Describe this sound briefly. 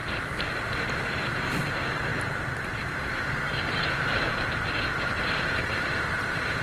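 Steady, even rumble of dense motorbike traffic, heard from a moving bike: engines and road noise blended into one constant din.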